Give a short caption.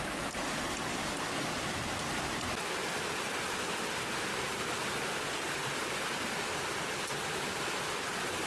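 Steady rushing hiss of a small, shallow forest stream running over rocks.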